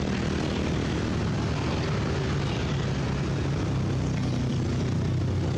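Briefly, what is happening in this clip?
A CAT mini excavator's diesel engine runs with a steady low hum, with road traffic passing.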